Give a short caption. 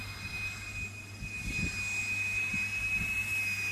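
Electric coaxial model copter hovering, its motors and contra-rotating propellers giving a steady high whine over a low hum.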